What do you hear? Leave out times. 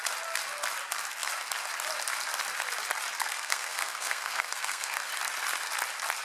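Concert audience applauding in a long, steady ovation.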